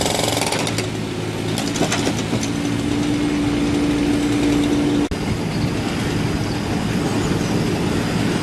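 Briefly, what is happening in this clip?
Optare Versa single-deck bus's diesel engine idling.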